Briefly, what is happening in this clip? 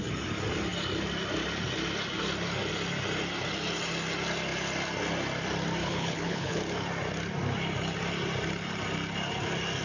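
Small single-cylinder petrol engine of a Weibang lawn scarifier running steadily at working speed as the machine is pushed across the lawn, its blades cutting through the thatch.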